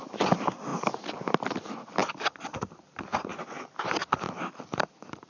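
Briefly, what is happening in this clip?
Handling noise of a camera being picked up and moved by hand: irregular rubbing, scraping and knocking as fingers and surfaces brush the microphone.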